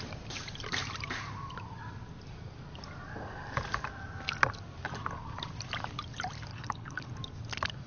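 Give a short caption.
Raw pork large intestines being squeezed and rubbed by hand with flour and water in a plastic basin to clean them, giving a run of wet squelching and sloshing.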